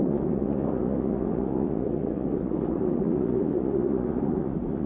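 Steady machinery drone: an even rushing noise with a continuous low hum, opened by one sudden loud thump.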